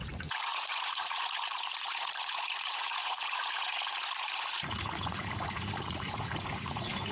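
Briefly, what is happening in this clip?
Water trickling and pouring.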